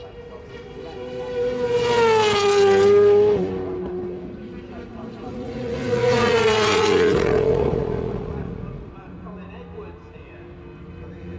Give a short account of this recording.
British Motorcycle Grand Prix 2003 ... Qualifying part two ... 990s and two strokes ... one point mic to minidisk ...